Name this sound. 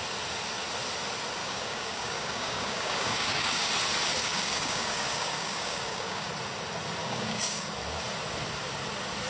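surf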